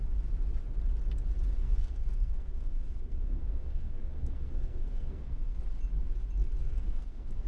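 Steady low rumble of a camping car driving on a wet road, engine and tyre noise heard from inside the cab.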